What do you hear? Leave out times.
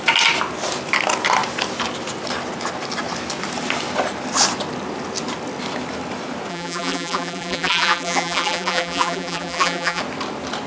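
Irregular plastic clacks and knocks from a Kyjen Star Spinner treat puzzle as a dog noses and paws its spinning layers, with the dog chewing treats in between.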